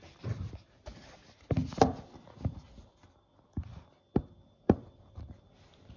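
Handling noise on a wooden tabletop as a phone is moved and set down: about half a dozen short knocks and taps with some rustling between them.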